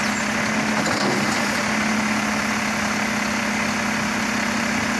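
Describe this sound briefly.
Mack LEU garbage truck idling.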